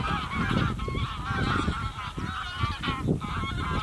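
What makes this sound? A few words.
goose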